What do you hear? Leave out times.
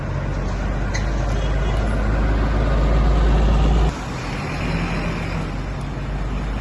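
Road traffic on a highway: cars passing with a steady low engine and tyre rumble.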